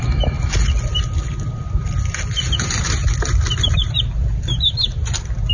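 Baby chicks peeping quietly in short runs of a few high notes, several times, over light rustling and clicking of wood shavings as they move about.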